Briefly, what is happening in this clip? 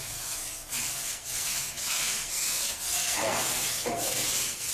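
Paint roller rolling wet paint onto a wall in repeated up-and-down strokes.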